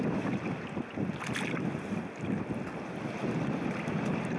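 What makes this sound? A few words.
water splashing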